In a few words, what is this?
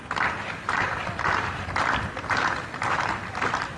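clapping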